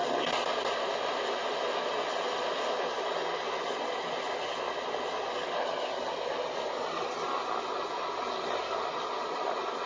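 FM radio static: a Sangean 909X portable's steady hiss on a weak, distant FM station at 107.9 MHz, the programme lost in the noise.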